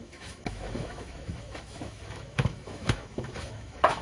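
A few knocks and thumps of a laptop being handled and set down on a wooden desktop, with three sharper knocks in the second half.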